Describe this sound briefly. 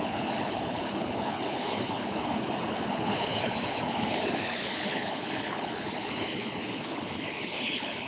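Paper bag tuber and bottomer machines running steadily, a dense mechanical noise with scattered sharp clicks.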